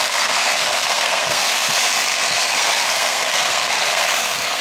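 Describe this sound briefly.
Food sizzling as it fries in a hot pan, growing louder in stretches as it is stirred, with a few knocks of a utensil against the pan.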